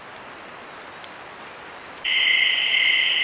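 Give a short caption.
Outdoor insect chorus of crickets trilling.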